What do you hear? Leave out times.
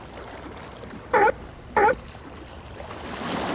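An owl hooting.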